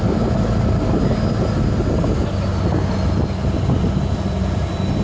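Motorboat engine running steadily with a low hum, under a constant rushing noise, as the boat tows a parasail.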